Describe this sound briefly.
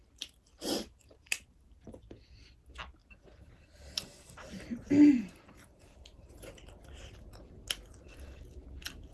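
Close-miked chewing and biting of food, with wet mouth smacks and scattered small clicks.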